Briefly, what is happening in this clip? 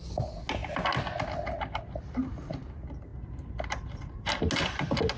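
Clicking and rattling of metal screws and chair frame parts handled by hand while the base screws are put back. There are scattered clicks.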